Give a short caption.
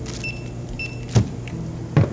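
Handheld barcode scanner at a shop checkout giving four short, high single beeps as items are scanned, with four sharp knocks of items set down on the counter in between, over a steady low hum.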